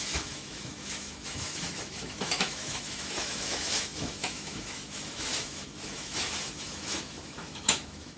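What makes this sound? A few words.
spoon stirring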